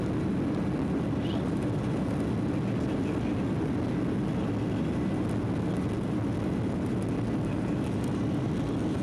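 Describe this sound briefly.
Jet airliner's engines at takeoff power, heard from inside the cabin over the wing: a loud, steady, deep roar during the takeoff roll and liftoff.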